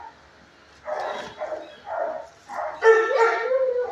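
Dog barking in a kennel: a few short barks about half a second apart, then a longer, louder call that wavers in pitch about three seconds in.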